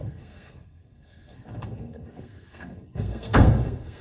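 Damp microfiber towel rubbing over the steel drawer fronts of a tool chest, with a louder thump about three and a half seconds in. A steady high-pitched trill runs underneath.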